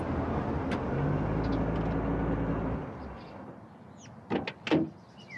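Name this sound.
car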